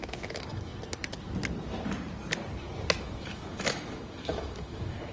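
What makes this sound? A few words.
clicks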